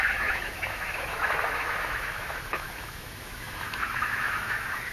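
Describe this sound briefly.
Water swishing in uneven swells.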